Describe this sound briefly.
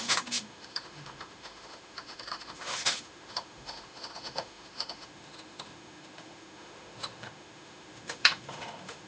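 Hand carving chisels and gouges cutting into basswood.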